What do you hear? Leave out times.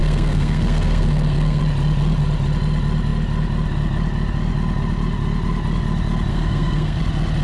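2005 Kawasaki ZX-10R's inline-four engine idling steadily while still cold, picked up by a small camera microphone that catches the exhaust note poorly.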